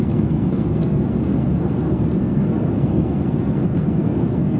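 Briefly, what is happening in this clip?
Jet airliner cabin noise in flight: a steady, loud, low rumble of the engines and rushing air, heard from inside the passenger cabin.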